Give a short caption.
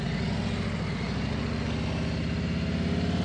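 Harley-Davidson Road King's V-twin engine running as the motorcycle pulls away and gets under way, engine speed rising and dipping a few times.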